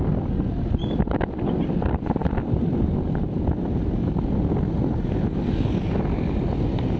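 Wind buffeting the microphone of a moving camera: a steady, dense low rumble. A few faint clicks come through about a half to two and a half seconds in.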